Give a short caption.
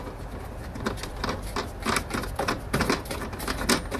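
Hands working at the back of an aftermarket LED tail-light housing from inside a car trunk, fitting it on its mounting points: a run of small irregular clicks, taps and scrapes.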